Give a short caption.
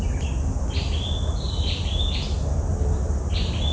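Tropical rainforest ambience: a steady high insect drone with repeated short chirping calls in small groups, over a low rumble.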